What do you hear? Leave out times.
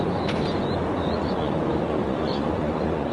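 Outdoor ambience.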